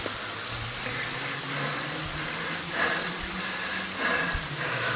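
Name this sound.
bee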